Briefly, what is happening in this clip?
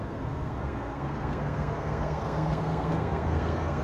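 Road traffic on a wide multi-lane city avenue: a steady wash of car engines and tyres.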